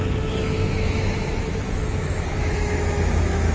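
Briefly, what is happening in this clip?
Road traffic on a city boulevard: vehicles passing with a steady low rumble and tyre noise.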